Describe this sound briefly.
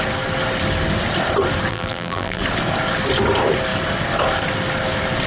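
Steady heavy rain falling during a thunderstorm.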